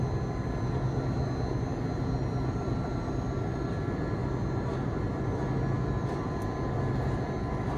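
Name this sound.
diesel locomotive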